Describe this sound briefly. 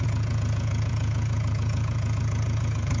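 Volvo Penta MD22 four-cylinder marine diesel firing up at once and settling into a steady idle.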